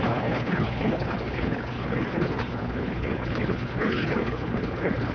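Wind and water noise on a camcorder microphone, irregular and gusty, with a steady low hum underneath.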